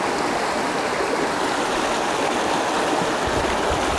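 Creek water running over rocks, a steady rush. Low thumps come in during the last second.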